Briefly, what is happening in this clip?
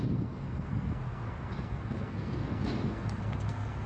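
Kick scooter wheels rolling on concrete skatepark ramps, with several sharp clacks of the scooter landing or striking the concrete.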